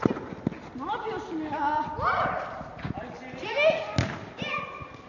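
Children's high-pitched shouts and calls during a small-sided football game, with several sharp thuds of the ball being kicked, the loudest about four seconds in.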